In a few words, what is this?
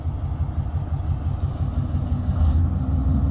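diesel locomotive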